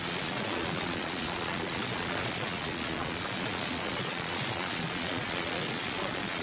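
Torrential wind-driven rain pouring down in a violent storm, a loud, steady rush with strong wind blasting the microphone.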